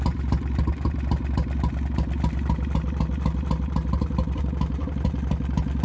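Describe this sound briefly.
A 1.5 hp Petter M type single-cylinder hopper-cooled petrol stationary engine being started for the first time after a barn find.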